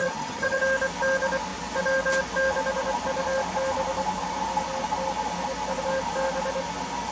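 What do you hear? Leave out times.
Morse code (CW) tones and band hiss from a Malahit shortwave receiver on 20 meters.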